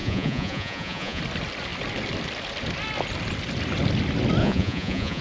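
Wind buffeting the microphone in irregular low rumbling gusts over a steady rushing hiss, with a faint short call about two and a half seconds in.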